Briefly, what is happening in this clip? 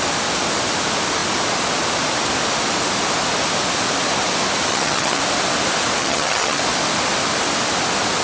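Waterfall cascading down rock terraces.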